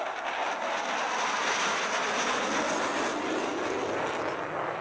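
Military jet fighter flying a display pass: loud, steady jet engine noise.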